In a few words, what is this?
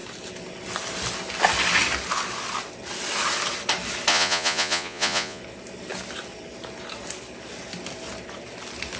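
ribbon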